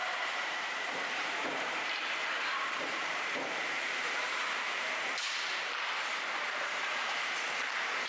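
Ice hockey skates scraping and carving on the ice and sticks clacking on the puck during a faceoff and the play that follows, with one sharp crack about halfway through, over a steady rink din.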